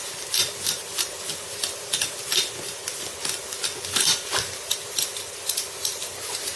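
Screwdriver turning out small screws from an aluminium drive adapter plate: irregular light metallic clicks and ticks, with one louder clack a little past halfway.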